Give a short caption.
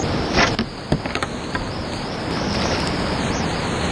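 Whitewater of the Rio Grande rushing steadily around a kayak.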